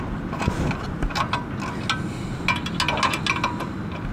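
Ratchet and socket clicking and clinking against metal in irregular short runs as the bolts of a new clutch pressure plate are tightened onto the flywheel.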